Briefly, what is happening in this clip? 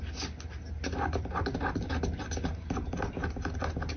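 Scratch-off card being scratched with the tip of a thin pen-like tool: a run of quick, irregular dry scrapes and ticks as the coating on a dot is rubbed off.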